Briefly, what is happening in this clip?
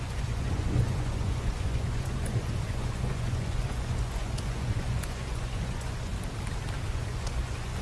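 Steady heavy rain, an even hiss with a constant deep rumble underneath and scattered sharp drop ticks.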